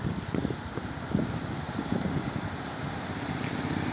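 Motorcycle engines: one fading off after passing, and another approaching and growing steadily louder near the end.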